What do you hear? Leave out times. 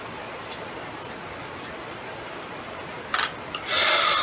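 Scattered computer-mouse clicks over a steady microphone hiss.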